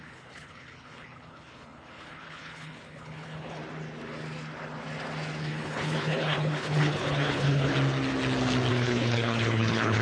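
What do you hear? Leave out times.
Westland Lysander's Bristol Mercury nine-cylinder radial engine and propeller running at power.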